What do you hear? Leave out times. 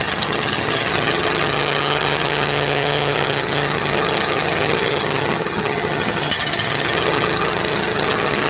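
Honda GX340 single-cylinder engine on a Wacker generator running rough on choke.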